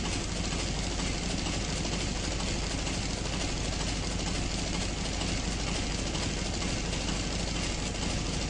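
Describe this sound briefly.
Vintage Dutch stationary diesel engine running steadily, with a fast, even knocking beat.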